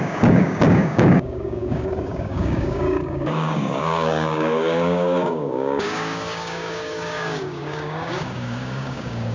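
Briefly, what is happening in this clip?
Off-road 4x4's engine revving hard, its pitch sweeping up and down repeatedly as the vehicle spins on gravel.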